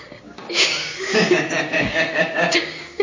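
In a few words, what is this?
laughter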